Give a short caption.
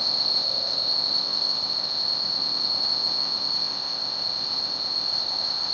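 Insects trilling in a steady, unbroken high-pitched drone.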